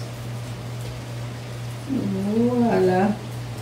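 A woman's voice making one drawn-out wordless sound, about a second long, starting about two seconds in, over a steady low hum.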